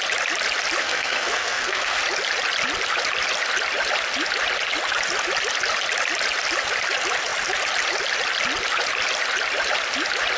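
Steady underwater bubbling and trickling water, many small bubbles popping and gurgling without a break.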